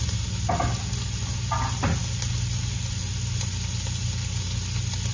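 Sliced peppers sizzling in a hot frying pan, a steady frying hiss over a low steady hum, with two faint brief sounds about a half and one and a half seconds in.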